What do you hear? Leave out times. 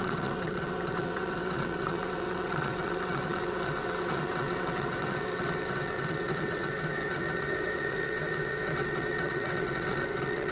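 Espresso machine pump running as a shot is pulled, a steady hum made of several tones.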